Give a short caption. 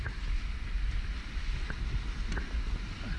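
Whitewater rapids rushing and splashing around a kayak, close to a boat-mounted camera, with a heavy low rumble of water and wind buffeting the microphone and scattered splashes.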